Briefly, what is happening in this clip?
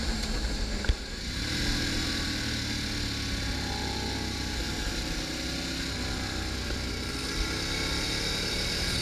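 Sport motorcycle ridden hard on a race track, heard onboard through heavy wind noise: the engine revs rise and fall through the gears.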